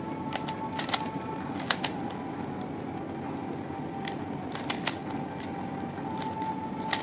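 Rubik's cube being turned by hand: irregular plastic clicks and clacks as its layers snap round, some coming in quick pairs. A faint steady high hum lies under them.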